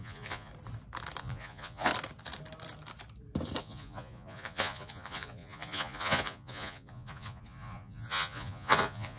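Small resealable plastic bags crinkling and rustling as they are handled, with scattered light clicks and taps of small plastic pieces.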